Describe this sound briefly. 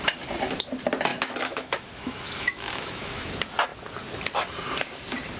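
Metal tongs and forks clinking and scraping against a pan and plates as spaghetti is served and eaten: irregular sharp clicks and clatters.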